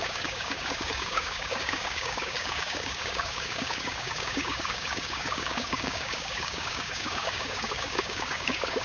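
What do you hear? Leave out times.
Water from a small cascade spilling over a stone wall into a pond: a steady splashing and rushing of running water.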